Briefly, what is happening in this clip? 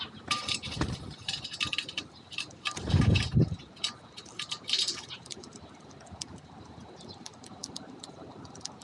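Eurasian tree sparrows feeding on rice grains on a hard floor close by.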